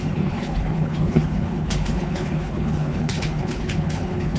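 Electric fan running steadily with a low motor hum, with scattered light clicks and rustles of clothing being handled.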